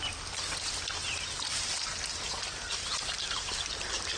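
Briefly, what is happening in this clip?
Outdoor ambience: a steady low rumble with scattered small clicks and a few short high chirps.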